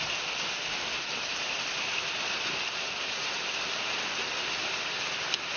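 Steady rain falling, an even hiss with no let-up.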